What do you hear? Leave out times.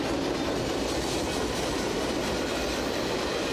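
Freight train of covered hoppers and tank cars rolling past close by, a loud, steady rumble of steel wheels on the rails with clacking over the rail joints.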